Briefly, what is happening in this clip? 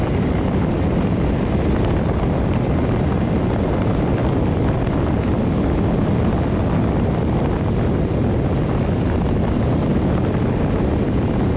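Steady wind noise on the microphone over the low rumble of a motorcycle cruising at an even road speed.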